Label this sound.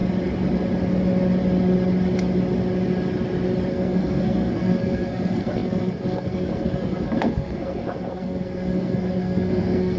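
motor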